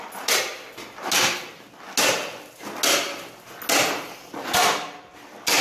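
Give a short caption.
Long-handled ice chipper chopping packed snow and ice on pavement.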